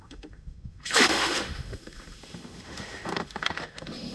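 A short splash of water about a second in as a bass is let go at the side of a fishing kayak, followed by a few light clicks and knocks from handling on the kayak.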